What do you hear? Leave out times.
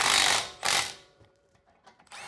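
Cordless power tool spinning the 14 mm brake caliper bolts into a Honda CR-V's front caliper in short runs, after some light clicking of the socket and bolts being handled.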